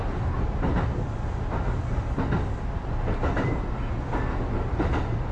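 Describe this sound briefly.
Kintetsu electric train running along single track: a steady low rumble with the repeated clickety-clack of wheels striking rail joints, heard from inside the front of the car.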